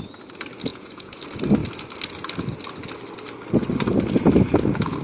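Battery-powered ride-on toy Jeep rolling over asphalt, its hard plastic wheels crunching and rattling on the pavement. The sound is loudest about four seconds in, as it passes close by.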